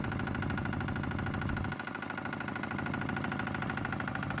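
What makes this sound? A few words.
tractor engine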